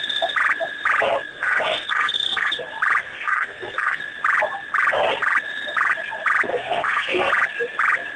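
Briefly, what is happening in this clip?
A chorus of frogs calling.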